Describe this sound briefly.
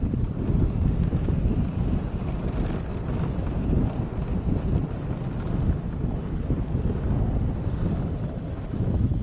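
Wind rushing on the microphone of a moving dog sled, with the sled's runners sliding over snow and the dog team running ahead.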